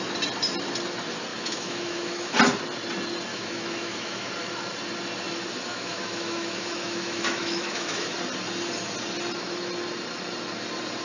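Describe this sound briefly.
Doosan crawler excavator running steadily with a constant engine and hydraulic hum while its bucket breaks concrete and brick; debris knocks and crashes now and then.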